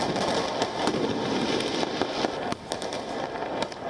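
Fireworks going off in a street, many sharp cracks and pops at irregular intervals over a steady noisy background.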